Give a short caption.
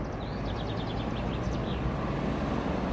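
Diesel locomotives running at a railway station.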